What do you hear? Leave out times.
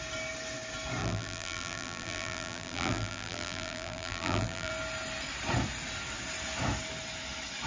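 Norfolk & Western 611, a 4-8-4 steam locomotive, hissing steam, with a steady whining tone held over it for most of the time.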